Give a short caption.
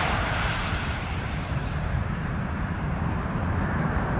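Airbus A320's twin CFM56 turbofan engines at takeoff thrust: a broad, continuous roar with sweeping whooshes as the jet rolls down the runway, lifts off and climbs away.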